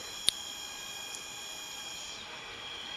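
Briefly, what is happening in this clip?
Steady high-pitched insect chorus in the rainforest canopy: several held tones together.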